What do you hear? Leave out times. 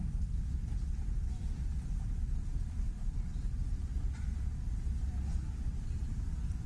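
Steady low rumble of background noise in a large, nearly empty terminal hall, with a faint hiss over it.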